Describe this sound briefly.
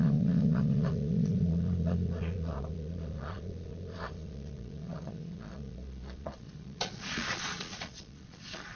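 Faber-Castell eraser pencil scratching in short strokes along the edge of a die-cut card panel, rubbing off excess hot foil that was overfoiled onto the edge.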